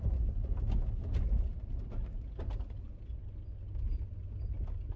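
Passenger cabin of a London black taxi on the move: a steady low engine and road rumble with scattered clicks and rattles, a little louder for the first second and a half.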